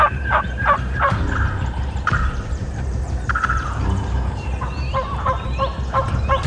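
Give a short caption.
Turkey yelping.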